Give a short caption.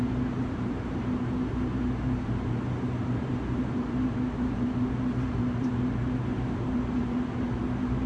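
Steady low mechanical hum with a constant pitched drone and no change in level.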